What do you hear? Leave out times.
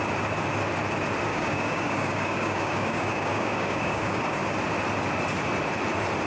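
Steady loud hiss with a low hum beneath it, with no voice.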